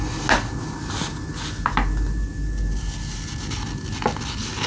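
Ballpoint pen drawing lines on a sheet of paper: a faint scratching, with a few light clicks.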